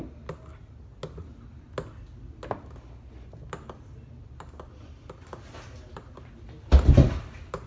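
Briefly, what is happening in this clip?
Scattered light clicks and taps as a plastic tub and a glass mixing bowl are handled on a kitchen counter.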